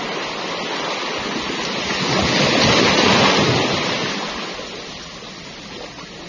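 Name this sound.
waves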